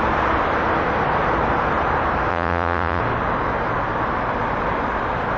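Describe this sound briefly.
City street traffic noise.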